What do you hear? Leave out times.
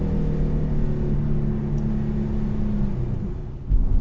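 Infiniti Q50 3.0t's twin-turbo V6 and exhaust heard from inside the cabin, holding a steady drone that sinks slightly in pitch as the car settles into a cruise after accelerating.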